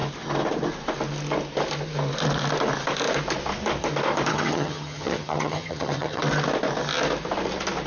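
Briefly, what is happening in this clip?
Ninebot One S2 electric unicycle rocked back and forth in short moves, its hub motor humming and wavering in pitch, with irregular clicks, knocks and scuffs as the wheel and the rider's shoes work over the rugs.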